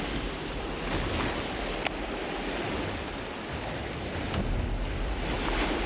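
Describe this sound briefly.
Waves washing against a rock jetty, swelling and easing in a steady wash, with wind buffeting the microphone in a low rumble underneath.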